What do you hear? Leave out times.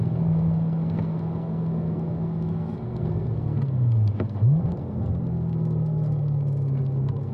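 Chevrolet Corvette Grand Sport's 6.2-litre V8 heard from inside the cabin on a wet track. The engine note falls as the car slows.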